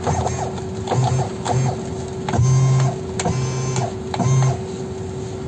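Small electric motor in a Tesla Model Y's power-adjustable steering column whirring in a string of short stop-start runs as the wheel is moved, with a small knock at the start of the longest run about two seconds in.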